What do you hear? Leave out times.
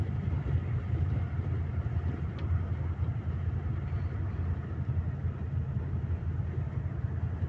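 Steady low rumble of a road vehicle driving along, engine and tyre noise heard from inside the vehicle, with a few faint clicks.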